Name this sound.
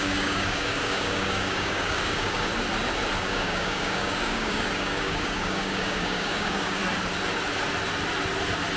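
motor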